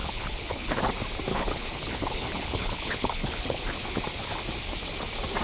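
Horses' hooves walking on a dirt trail: irregular soft knocks, a few each second, over a steady faint hiss.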